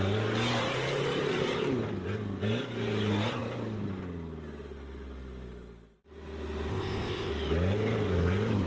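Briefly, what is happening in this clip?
Off-road competition buggy's engine revving hard under load while climbing out of a dirt trench, its pitch surging up and dropping back again and again.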